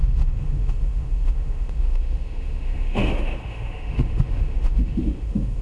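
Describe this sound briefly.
Low, steady rumble of a car driving.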